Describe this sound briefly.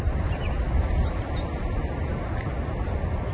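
Steady breeze on the microphone, heard as a low rumble, with faint bird chirps.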